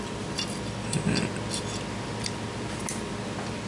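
Metal vise grips being handled and clamped onto a small steel washer: a few scattered sharp metallic clicks and taps, the sharpest about three seconds in.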